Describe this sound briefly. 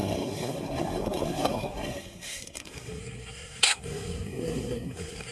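Wind buffeting the microphone of a camera riding a mountain bike, mixed with tyres rolling and bumping over dirt and slickrock.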